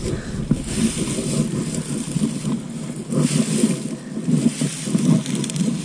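A person wading through a shallow river: water sloshing and splashing around the legs, with a louder splash at each step.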